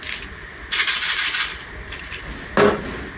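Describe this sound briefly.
Small plastic LEGO pieces clicking and clattering.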